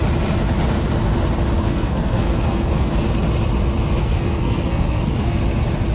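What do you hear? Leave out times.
Cabin noise of a 1969 Opel Commodore A's straight-six cruising on an open road: a steady engine drone over road and wind noise.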